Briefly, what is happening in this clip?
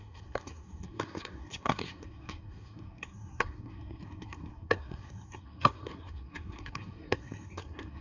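Pickleball paddles hitting a plastic pickleball in a drill rally.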